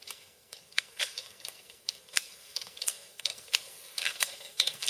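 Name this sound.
ski poles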